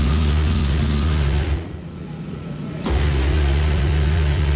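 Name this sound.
racing car engine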